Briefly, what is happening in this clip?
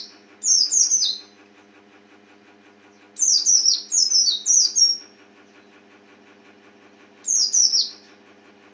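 Oriental white-eye singing.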